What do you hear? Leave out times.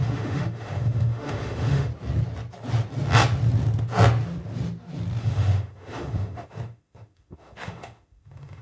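A large latex balloon squeezed and rubbed under a boot sole against a tile floor: the stretched rubber squeaks and rubs irregularly, with a few sharper squeaks, and the balloon does not burst.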